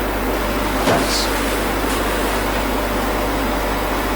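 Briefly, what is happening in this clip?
Loud, steady electrical hum with hiss.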